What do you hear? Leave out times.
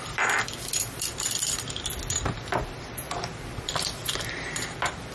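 Coax cable being pulled and wound by hand through a pair of stacked ferrite toroid cores, while the cable's metal connector knocks against the cores and desk. Irregular clicks and rubbing.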